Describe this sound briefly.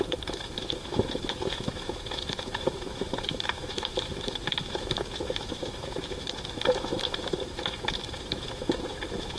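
Underwater reef ambience: a dense, irregular crackle of many sharp clicks, over a faint steady high whine.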